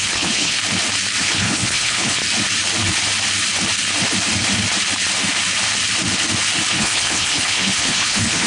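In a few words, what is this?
frying food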